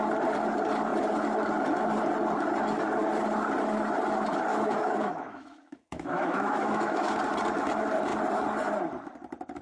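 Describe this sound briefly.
Handheld stick blender running in raw soap batter, mixing in mica colorant.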